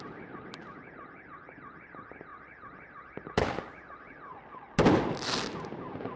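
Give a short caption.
Fireworks.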